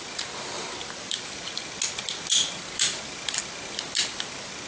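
Light, irregular clicks and taps of the parts of a Colt Police Positive Detective Special revolver being handled, about a dozen in all, the loudest clustered around the middle.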